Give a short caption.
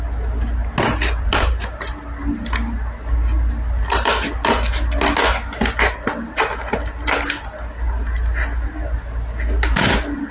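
Scissors cutting through a stiff clear-plastic blister pack: a run of sharp, irregular snips and crackles of the plastic, coming in clusters with short pauses between.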